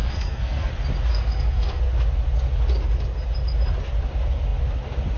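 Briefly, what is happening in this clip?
4x4 off-road vehicle running steadily at low speed on a dirt trail, its engine and drivetrain a low rumble, with many short clicks and knocks scattered through it.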